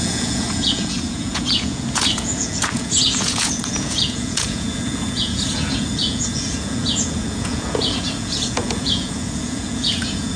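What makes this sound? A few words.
insect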